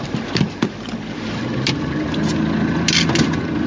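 A boat motor hums steadily, its level rising a little from about one and a half seconds in. Several sharp knocks and taps come in the first two seconds, with a short hiss about three seconds in.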